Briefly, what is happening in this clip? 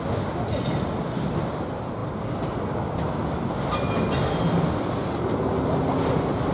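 Freight train of autorack cars rolling past: a steady rumble of steel wheels on rail, broken several times by brief high-pitched wheel squeals.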